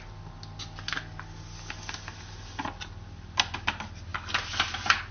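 A spatula tapping and scraping against a glass measuring jug as whipped-cream powder is worked into cold milk, with scattered light clicks, most of them in the second half, and a brief soft hiss about one and a half seconds in.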